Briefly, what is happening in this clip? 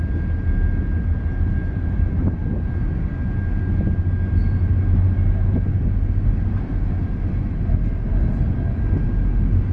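Empty coal train's hopper cars rolling past on the rails: a steady rumble with wheel clatter.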